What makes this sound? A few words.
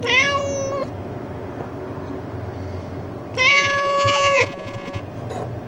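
cat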